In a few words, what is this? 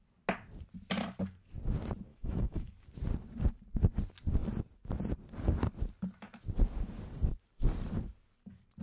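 whispering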